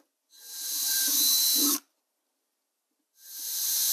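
DeWalt DC970 cordless drill with a 1/4-inch bit boring holes through 1/8-inch masonite. It runs twice, each run building up speed and stopping suddenly after about a second and a half.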